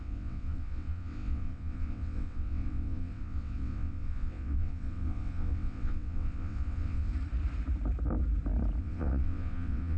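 Windsurf board planing over choppy water, with wind rumbling on the microphone and water rushing under the hull. Two brief louder hits come near the end.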